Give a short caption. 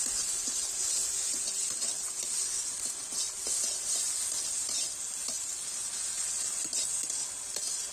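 Egg, onion and green chilli sizzling in oil in a metal karahi, with a metal spatula scraping and clicking against the pan as it is stirred.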